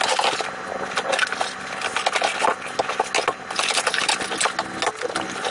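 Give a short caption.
Cardboard subscription box and its fold-out printed insert being handled: panels flexing, folding and tapping on the tabletop, with many short clicks and rustles.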